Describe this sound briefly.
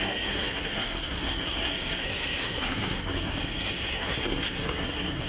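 GO Transit train led by an F59PH diesel locomotive passing at close range.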